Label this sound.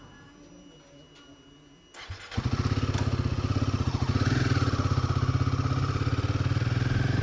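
motorcycle engine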